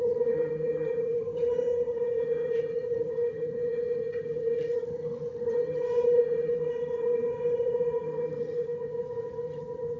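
Double bass bowed on one high, sustained note, wavering slightly in loudness, with a brief dip about five and a half seconds in where the bow changes direction and the note carries on.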